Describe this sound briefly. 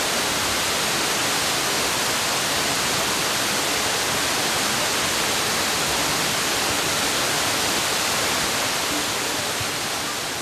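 A steady, even rush of falling water, like a waterfall.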